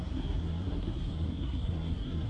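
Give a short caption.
Steady low engine and road rumble heard inside a moving vehicle's cabin.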